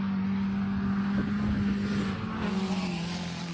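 Two race cars passing at speed on a gravel road, engines held at high revs. The steady engine note drops in pitch as they go by, over a loud rush of tyres on gravel that peaks just before they pass and then fades.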